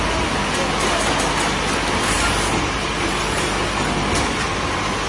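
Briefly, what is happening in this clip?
Automatic spout-pouch filling and capping machine running: a steady, dense mechanical din of the turntable, conveyor and capping heads at work.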